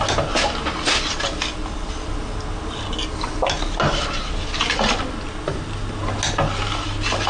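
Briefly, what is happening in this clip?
Metal ladle stirring thick curry in a stainless-steel pot: irregular light scrapes and clinks of metal on metal.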